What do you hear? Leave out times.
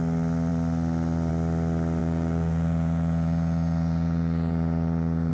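Turboprop airliner's propellers and engines heard from inside the cabin.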